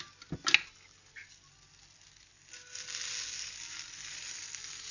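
A few sharp clinks and knocks from a spoon in a bowl of cheese batter. About two and a half seconds in, a steady sizzle starts as the batter lands on the hot plates of an electric waffle maker.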